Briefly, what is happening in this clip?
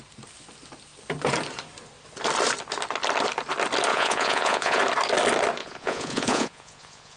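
Hurried rummaging through a cluttered desk drawer.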